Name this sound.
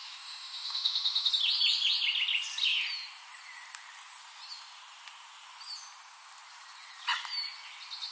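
bird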